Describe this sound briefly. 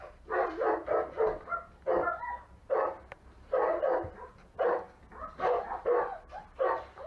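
Five-week-old German Shepherd puppies whining in a run of high, arching whimpers.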